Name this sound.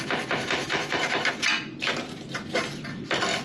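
wire brush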